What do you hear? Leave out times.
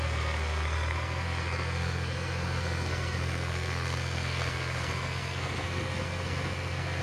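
International D436 diesel engine of a 1976 International 986 tractor running through a straight-pipe exhaust as the tractor is driven, a steady low drone with small changes in engine speed.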